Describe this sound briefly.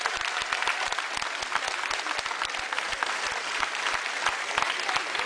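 Audience applauding: a large crowd clapping steadily, dense and continuous.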